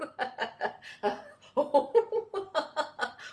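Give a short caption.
A woman's deliberate laughter-yoga laughter, as if being tickled.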